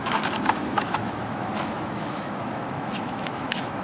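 Crackles and clicks of a paper menu being handled and flipped against a styrofoam takeout container, a cluster in the first second or so and a few more later, over a steady background rush.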